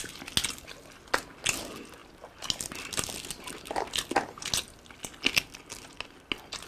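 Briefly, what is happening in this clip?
Two people eating biryani and roast chicken with their hands: chewing and crunching, with irregular sharp clicks and the crinkle of the aluminium-foil tray liners as fingers dig into the rice.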